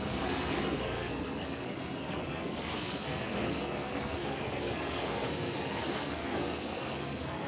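Stainless steel bubble-type fruit washing machine running, its water churning and spraying in a steady rushing noise.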